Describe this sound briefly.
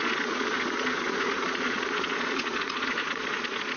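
Small round firework stars tumbling in a spinning star-rolling drum: a steady hissing rush with fine rattling.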